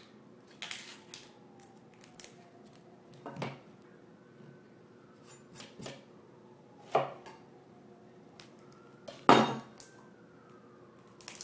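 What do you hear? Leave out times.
Chef's knife cutting an onion on a plastic cutting board.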